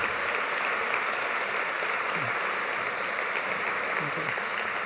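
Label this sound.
audience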